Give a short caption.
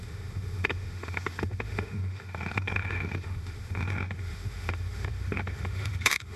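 Jeep Cherokee XJ crawling slowly over a forest trail, heard from beneath the chassis: a steady low rumble of engine and drivetrain, with tyres rolling over leaves and sticks.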